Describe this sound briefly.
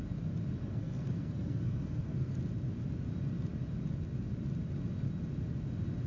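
Cabin noise of a Boeing 737 Next Generation's CFM56-7B turbofan engines spooling up for takeoff.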